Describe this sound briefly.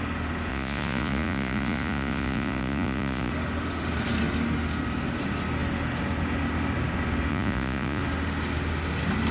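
ODB LCT650 trailer-mounted leaf vacuum running steadily, its engine and fan droning while dry leaves are sucked into the hose, with an irregular crackle and rattle of leaves and debris going through.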